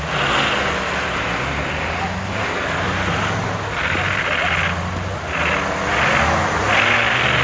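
Off-road 4x4 engine running and revving unevenly, with repeated surges of rushing noise every second or so.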